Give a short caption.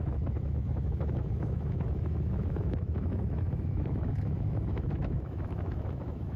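Motorcycle engines running in a moving group ride, under a heavy low rumble of wind buffeting the microphone of a camera riding on a motorcycle.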